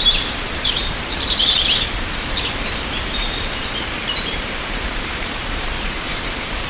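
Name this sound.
bird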